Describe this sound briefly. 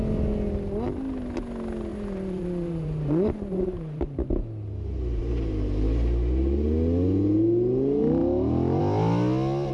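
Sports car engine, an Audi R8's V10, accelerating hard through the gears: the pitch climbs and falls back at each gear change.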